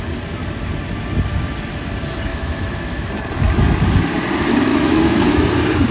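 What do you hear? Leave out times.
Rear-loader garbage truck's engine pulling away and accelerating.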